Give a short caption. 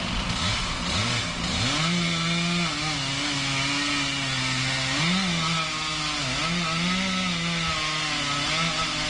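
Chainsaw cutting through a tree trunk, its engine revving up and dropping back again and again as it cuts. Under it a crane's engine runs steadily.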